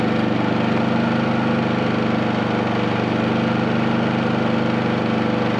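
Cummins Onan P4500i inverter generator running steadily, heard close up: an even engine drone with a constant pitch.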